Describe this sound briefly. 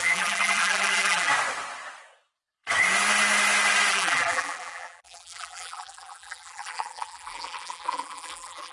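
Electric blender blending a banana milkshake in three runs.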